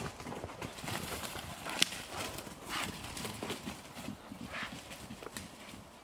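Pigs trotting out across the pasture, irregular hoof footfalls and rustling through brush and undergrowth, with one sharp snap a little over one and a half seconds in. It fades as the pigs move off near the end.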